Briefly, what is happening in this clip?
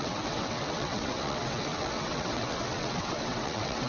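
Small waterfall pouring over rocks into a stream.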